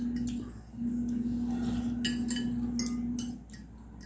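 Metal fork clicking and scraping against a ceramic plate of noodle soup, a series of sharp clicks, over a low steady hum that breaks off briefly and stops shortly before the end.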